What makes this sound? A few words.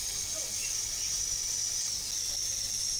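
hot air station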